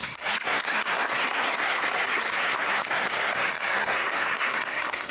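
Audience applauding: many hands clapping, which dies away near the end.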